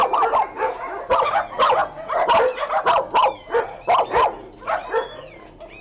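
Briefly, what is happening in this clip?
Many dogs barking and yipping over one another, loud and almost nonstop.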